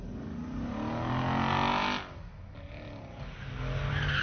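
A C7 Corvette's V8 accelerating hard, rising in pitch as it pulls away, then cut off abruptly about two seconds in. After a short lull another vehicle accelerates hard, with tyres squealing about four seconds in.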